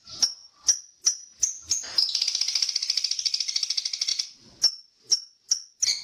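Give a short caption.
Lovebird calling: a run of sharp, high chirps.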